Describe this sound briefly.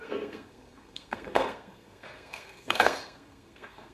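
Plastic toiletry bottles, tubes and small containers knocking against each other as they are packed one by one into a clear plastic toiletry bag: a string of irregular clacks and rattles.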